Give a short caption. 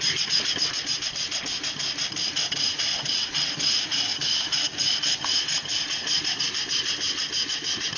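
Half-horsepower A.J. Weed marine steam engine running on compressed air, its exhaust beating rapidly over a steady hiss of escaping air.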